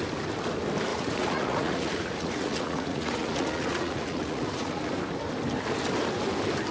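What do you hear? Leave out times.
Churning pool water rushing and splashing right against the microphone, a steady rush with many small splashes breaking through it.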